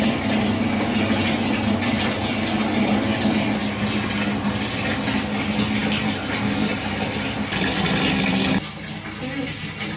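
Water pouring steadily into a half-full plastic basin, filling it, as a continuous splashing rush. It drops off abruptly about eight and a half seconds in.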